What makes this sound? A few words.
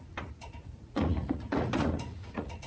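hand saw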